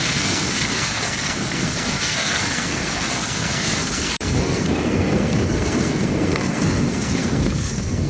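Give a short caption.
Wind buffeting the camcorder's microphone while skiing downhill, mixed with the hiss of skis sliding on snow, rising and falling with the run.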